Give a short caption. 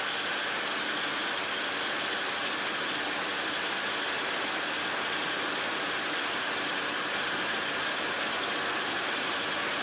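John Deere 5320 tractor's diesel engine running under load while the John Deere 270 disc mower's cutterbar spins and cuts standing grass: a loud, steady mechanical running sound with gear noise that does not change.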